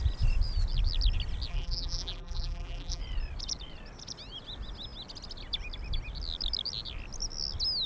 Where radar was developed during WWII.